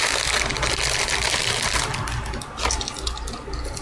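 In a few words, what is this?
plastic bag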